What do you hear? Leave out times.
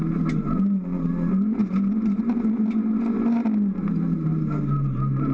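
Rally car's engine heard from inside the cabin, held at high revs along a stage, its pitch dropping briefly at each gear change or lift and climbing again.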